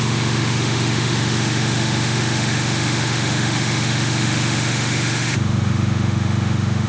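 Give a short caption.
Gasoline engine of a remote-control tracked lawn mower running steadily.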